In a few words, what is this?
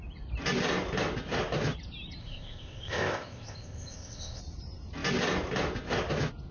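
tractor engine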